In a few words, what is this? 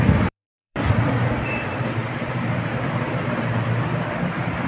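background noise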